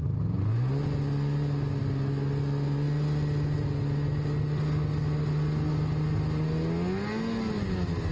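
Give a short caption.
Snowmobile engine running loud under throttle.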